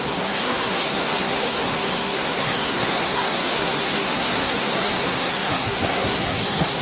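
Steady background hiss of open-air ambience with no barking, and a few faint low bumps near the end.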